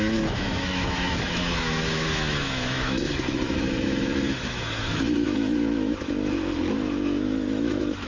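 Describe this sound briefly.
Dirt bike engine being ridden hard on a rough trail, revving up and down over and over as the throttle is opened and chopped, its pitch rising and falling.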